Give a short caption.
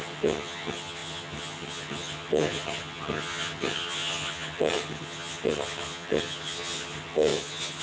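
Felt-tip marker writing on a whiteboard: about a dozen faint, short strokes, irregularly spaced, as letters are drawn.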